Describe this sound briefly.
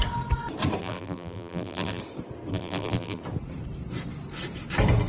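Kitchen knife slicing raw veal on a wooden cutting board: repeated cutting strokes, each ending in a tap or scrape of the blade on the wood.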